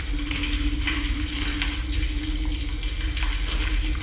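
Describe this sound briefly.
Hot cooking oil frying with a faint, steady crackle over a steady low hum.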